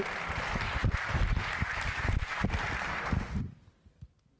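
Conference audience applauding, mixed with a few low thumps; the clapping ends suddenly about three and a half seconds in.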